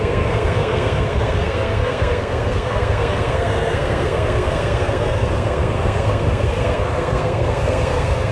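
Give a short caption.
New Holland CR9090 combine running under load as it picks up and threshes canola swaths: a steady, dense engine and machine drone.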